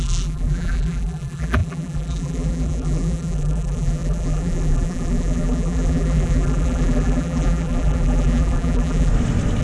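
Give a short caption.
Engine and tyre-on-road noise heard from inside a vehicle's cab while driving.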